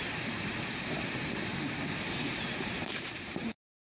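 Pyrotechnic waterfall (a line of hanging spark fountains) burning with a steady high hiss, broken by a few sharp cracks, the loudest just after three seconds in. The sound then cuts off suddenly.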